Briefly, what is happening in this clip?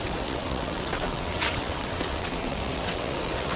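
Steady rushing of river water over rocks, with wind buffeting the microphone and a few faint, irregular clicks of footsteps and gear on granite boulders.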